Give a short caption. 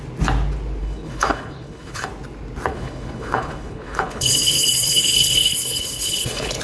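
Kitchen knife cutting through tomato and garlic on a wooden cutting board, six sharp taps of the blade meeting the board.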